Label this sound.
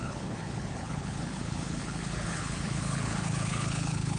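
car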